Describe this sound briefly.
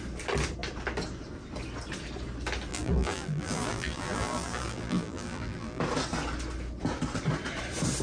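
Small eating and handling noises at a table: scattered light clicks and knocks.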